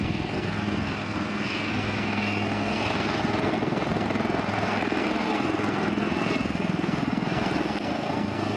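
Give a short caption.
HAL Light Combat Helicopter's twin turboshaft engines and rotors running on the ground: a loud, steady drone with a low hum and a high turbine whine.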